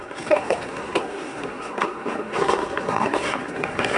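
Small cardboard processor box being opened by hand: flaps and the inner tray scraping and rubbing, with scattered light clicks and rustles of packaging.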